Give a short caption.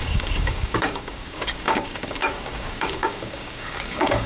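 Scattered light clicks and taps of a screwdriver and stiff copper wires handled against an electrical outlet box while the conductors are fitted to the receptacle's terminals.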